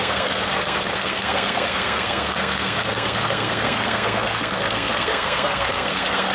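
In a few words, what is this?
stream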